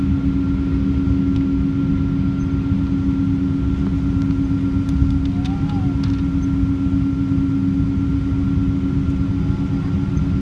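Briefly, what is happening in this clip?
Airliner's jet engines heard from inside the cabin while taxiing: a steady hum with a fixed mid-low tone and a fainter higher one, over a dense low rumble.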